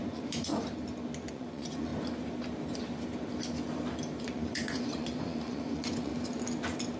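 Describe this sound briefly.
Side cutters snipping through wires and plastic connectors from a PC's power leads, giving irregular sharp clicks and small plastic pieces clattering down.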